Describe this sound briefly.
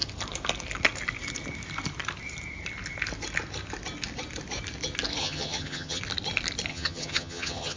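Chihuahua eating egg from a stainless steel bowl: faint wet chewing and licking, with many small irregular clicks.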